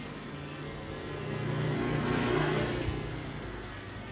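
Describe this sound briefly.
A motor vehicle passing by.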